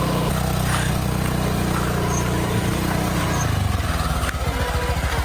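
A small engine running steadily. About three and a half seconds in its note drops to a slower, pulsing one.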